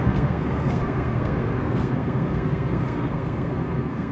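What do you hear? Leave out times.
Fiat Uno Mille cruising at road speed, heard from inside the cabin: steady engine hum under continuous tyre and road noise.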